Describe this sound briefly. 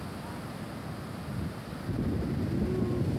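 Rough surf breaking and washing up the beach, with wind buffeting the microphone.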